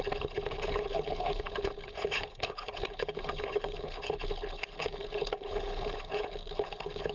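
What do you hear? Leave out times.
Mountain bike rolling over a rocky creek bed, heard through a handlebar-mounted GoPro: continuous rattling and knocking of the bike and camera mount over the rock, mixed with tyre noise.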